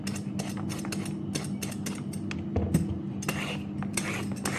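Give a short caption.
Handheld julienne peeler drawn again and again along a raw carrot, each stroke a short scrape as it cuts thin strips.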